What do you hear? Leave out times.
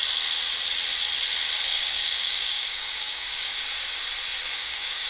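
High-speed dental handpiece with water spray cutting a tooth down for a crown: a steady high hiss of air and water spray.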